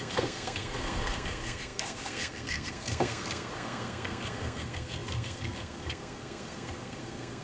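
Small flat hand file drawn back and forth over the metal lugs of a rotary switch held in a vise: faint, repeated rasping strokes that stop about five and a half seconds in.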